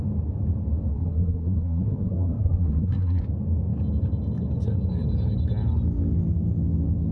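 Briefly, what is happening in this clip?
Steady low rumble of road and tyre noise heard inside the cabin of a car driving along a highway.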